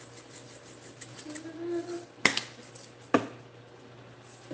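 Red pepper flakes rattling in a plastic shaker bottle as it is shaken over a bowl, a fast run of light ticks that dies away after about a second, followed by two sharp clicks about a second apart.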